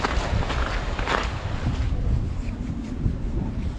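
Wind buffeting the microphone as a low rumble, with irregular crunching steps on the trail. It fades down near the end.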